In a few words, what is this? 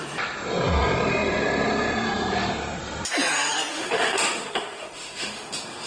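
human voice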